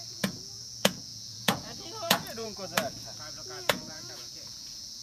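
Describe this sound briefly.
A blade chopping into meat and bone.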